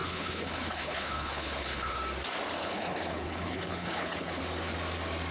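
Heavy dump truck's diesel engine running steadily with its tipper bed raised, dumping sand. A reversing alarm beeps about once a second for the first two seconds, and there is one sharp click about two and a half seconds in.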